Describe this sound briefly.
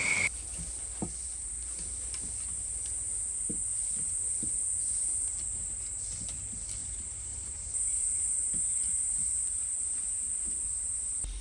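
A steady, shrill chorus of insects.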